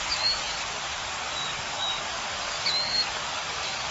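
A few short, high bird chirps spaced out over a steady, even hiss of outdoor ambience.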